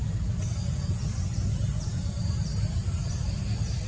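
Forest ambience: a steady high-pitched insect hum with short high chirps repeating irregularly about every half second, over a steady low rumble.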